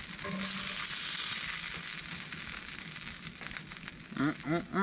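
Sausage patties sizzling in a skillet on a wood stove, the sizzle fading as the patties are lifted out of the pan.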